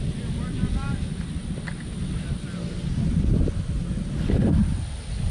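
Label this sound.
wind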